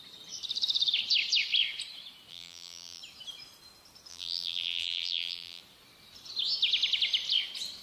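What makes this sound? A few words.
bird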